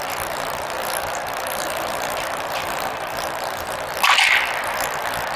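Squash ball struck by a racket and smacking off the court wall: a quick pair of sharp cracks about four seconds in, over a steady hiss.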